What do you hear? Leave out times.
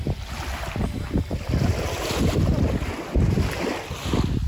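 Wind buffeting the microphone in uneven gusts, over the light wash of calm sea water at the shoreline.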